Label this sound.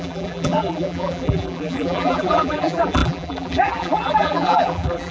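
volleyball game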